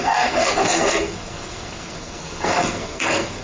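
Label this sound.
stirring spoon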